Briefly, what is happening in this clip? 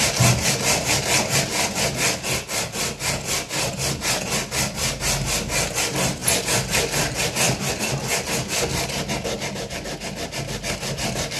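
Hand sanding of a steel bayonet scabbard coated in grey filler, an abrasive rubbed rapidly back and forth along it.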